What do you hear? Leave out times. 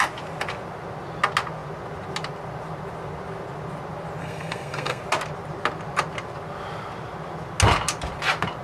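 Small screwdrivers and hand tools being rummaged through and handled.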